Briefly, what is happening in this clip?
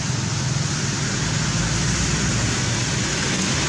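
Steady outdoor background noise: a low rumble with a hiss over it, and no monkey calls.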